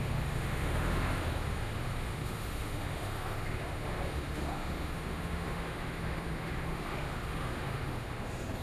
花蓮市果菜市場, Hualien County - Fruit and vegetable market
walking in the Fruit and vegetable market, Traffic Sound, Chat
Binaural recordings